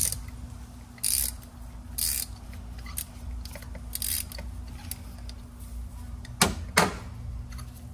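Hand ratchet clicking in short runs, about a second apart, as a spark-plug socket on an extension unscrews a spark plug. Near the end come two sharp metallic knocks, the loudest sounds.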